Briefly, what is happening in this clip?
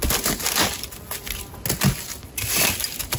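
Gloved hand scraping and gathering dry forest-floor litter (needles, twigs, bark bits), a series of irregular rustling, crunching scrapes.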